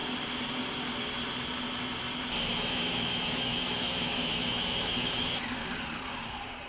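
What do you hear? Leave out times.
Homemade belt grinder running as a steel knife blank is ground against the abrasive belt.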